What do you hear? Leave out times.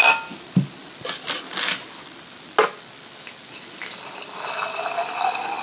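Glass canning jars clinking and knocking as they are handled and set down, a few sharp clinks with a short ring.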